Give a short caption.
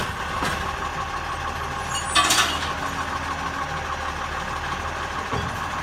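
Iveco ACCO side-loader garbage truck moving stop-start along a street.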